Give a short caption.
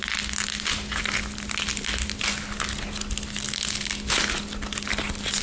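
Soft clay hamburger model being torn apart and squeezed by hand, giving a dense crackling, crinkling and tearing sound.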